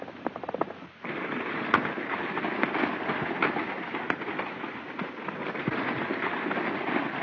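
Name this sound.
film soundtrack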